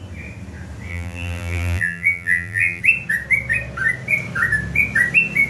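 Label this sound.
bulbul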